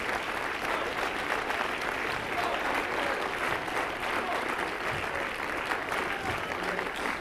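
Church congregation and choir applauding, a steady sustained clapping that eases slightly near the end.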